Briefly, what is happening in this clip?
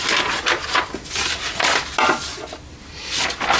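Sheets of paper rustling and sliding over a wooden board, mixed with sharp clacks of a steel adjustable square being picked up and knocked on the wood.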